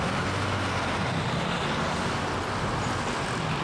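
Steady road traffic noise, with a continuous low engine rumble.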